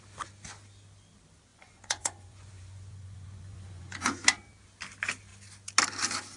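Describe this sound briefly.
Controls of a Yamaha KX-380 cassette deck clicking.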